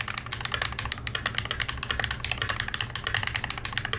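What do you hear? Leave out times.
Fast typing on a Novelkeys NK87 aluminum-case mechanical keyboard with Glorious Panda tactile switches and GMK keycaps: a dense, continuous run of key clicks. A few short bursts of keystrokes come first.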